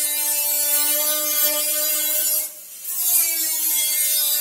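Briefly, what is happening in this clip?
Corded electric angle grinder with a cut-off disc cutting through the sheet-steel side of a truck bed.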